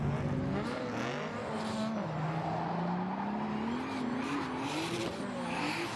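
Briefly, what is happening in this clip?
Turbocharged BMW drift car's engine revving up and down again and again under throttle while its rear tyres spin and screech through a drift, leaving heavy tyre smoke.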